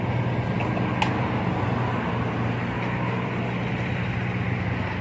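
Steady low mechanical hum like a running engine, with a single short click a little over a second in.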